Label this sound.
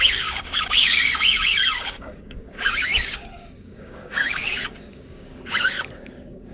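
fishing reel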